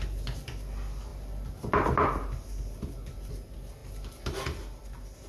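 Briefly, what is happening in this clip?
Fingers pressing shortcrust dough against the sides of a fluted ceramic tart dish.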